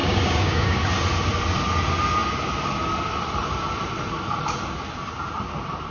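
An ÖBB Cityjet electric multiple unit accelerating away along the track: wheels rolling on the rails under a thin electric traction whine that rises slightly in pitch. The whole sound fades steadily as the train recedes.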